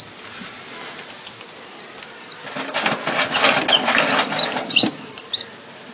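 A newly hatching chick peeping: several short, high peeps. About two and a half to four and a half seconds in there is a patch of rustling and scratching with small clicks as the chick struggles out of its shell.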